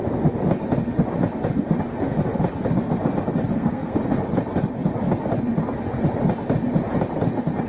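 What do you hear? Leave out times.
Passenger coaches of an express train rolling past close by: a steady loud rumble with the wheels' rapid clickety-clack over the rail joints.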